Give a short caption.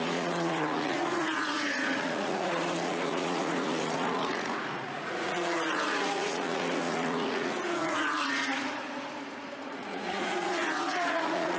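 GT3 race cars passing one after another at speed, several engines heard at once, each engine note falling in pitch as the car goes by. The sound dips briefly in short gaps between groups of cars.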